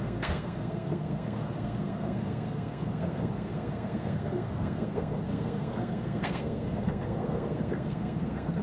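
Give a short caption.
Electric train running, heard from inside the passenger car: a steady rumble of wheels on rails.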